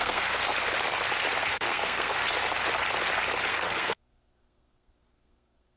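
Large crowd applauding loudly and steadily. The applause cuts off abruptly about four seconds in, leaving only a faint steady hum.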